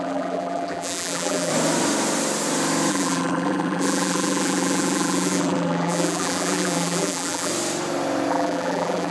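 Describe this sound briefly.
Multi-head ultrasonic punching machine working on a plastic car bumper. A loud hiss starts and stops abruptly several times over steady tones that shift in pitch.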